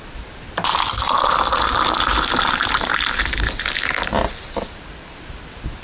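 Liquid being poured into a cup: a crackly, splashing trickle that starts about half a second in and dies away about a second before the end.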